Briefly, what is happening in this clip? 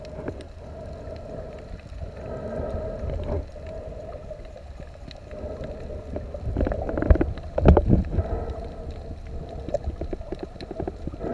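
Water sloshing and splashing heard underwater.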